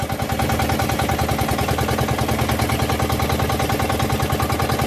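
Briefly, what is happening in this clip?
Small fishing-boat engine running with a fast, even putter, growing louder and softer a few times.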